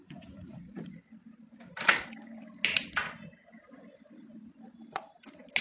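Calcium carbide reacting with water inside a capped plastic bottle, giving off gas with a steady low bubbling, broken by several sharp clicks and taps, the loudest about two and three seconds in and again near the end.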